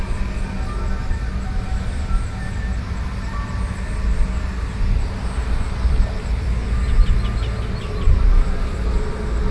In the river bank, Hot weather, Traffic Sound, Birdsong
Wujie Township, Yilan County, Taiwan